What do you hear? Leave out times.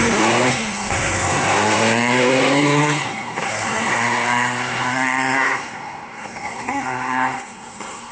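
Motorcycle engine pulling away and accelerating.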